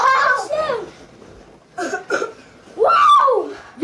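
Children shouting and yelling with no clear words: a long loud shout at the start, short calls about two seconds in, and another loud shout about three seconds in.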